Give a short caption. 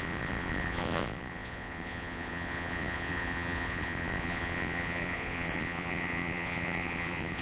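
Steam locomotive 241-A-65, a French 4-8-2 Mountain type, with a steady hiss of steam and a steady high-pitched squeal.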